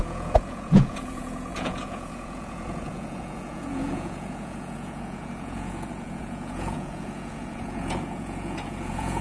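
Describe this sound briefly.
JCB backhoe loader's diesel engine running steadily while the backhoe digs, the note rising and easing a little as the hydraulics work.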